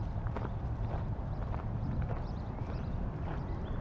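Footsteps crunching on a gravel road at a steady walking pace, about two steps a second.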